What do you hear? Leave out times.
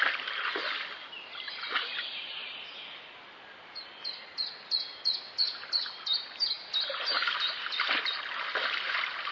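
Red deer wading in a shallow stream, water splashing and sloshing in repeated bursts as they step through it, with birds calling faintly.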